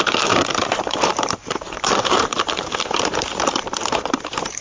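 Plastic bag crinkling and crackling as it is handled, busiest in the first second or two and thinning out toward the end.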